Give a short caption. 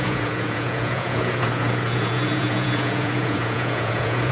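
Steady, unchanging low machine hum, as from a motor or fan running continuously.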